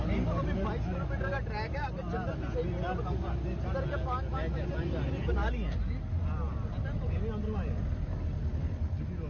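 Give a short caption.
A 4×4 jeep's engine running under load as it climbs a steep, rough gravel mountain track.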